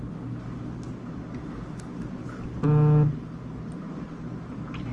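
A man sipping whisky from a small glass, with faint mouth and glass clicks, then a single short, low hummed "mm" from his throat a little over two and a half seconds in as he tastes it. Otherwise quiet room tone.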